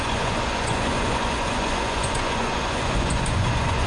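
A few faint computer mouse clicks, scattered and some in quick pairs, over quiet room tone with a faint steady hum.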